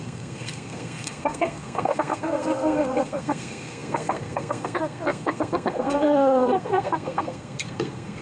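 Chickens in a pen clucking and calling, with two drawn-out calls about a second long, the second falling in pitch at its end, and sharp clicks and taps in between.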